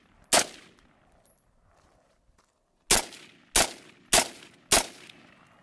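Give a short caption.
BCM mid-length AR-15 with a Vltor A5 buffer firing 5.56 rounds semi-automatically.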